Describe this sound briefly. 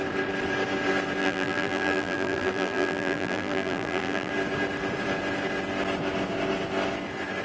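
Small boat's motor running steadily at speed, a constant droning tone.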